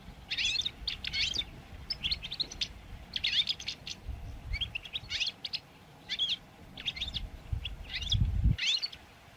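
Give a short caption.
A flock of European goldfinches twittering.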